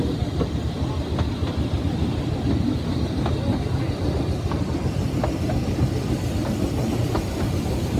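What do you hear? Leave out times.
Narrow-gauge light-railway train running along the line, heard from a carriage window: a steady rumble of wheels on track, with frequent clicks and knocks from the rail joints.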